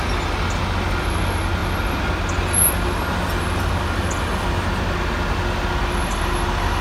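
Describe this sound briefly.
Diesel train running with a steady low engine drone, gradually easing off.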